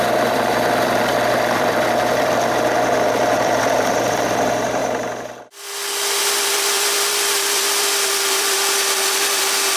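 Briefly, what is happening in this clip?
A benchtop drill press runs with a steady motor hum as its bit bores pin holes through knife handle scales.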